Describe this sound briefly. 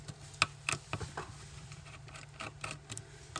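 Paper label being peeled by hand off a hard drive's metal top cover: scattered small crinkles, scratches and clicks throughout, over a low steady hum.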